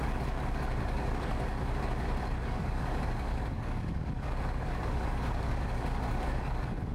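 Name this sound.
truck engine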